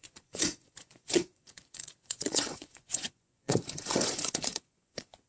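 A large batch of purple slime being squeezed and kneaded by hand in a plastic tub, giving irregular short squishes with a longer run of squishing a little under four seconds in.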